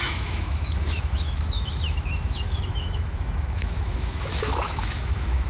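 Water splashing and sloshing as a crucian carp is released from a landing net into shallow reedy water, with splashes near the start and again about four and a half seconds in. Wind rumbles on the microphone throughout.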